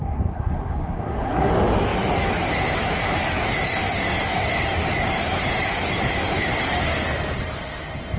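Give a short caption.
LNER Azuma high-speed train passing at speed.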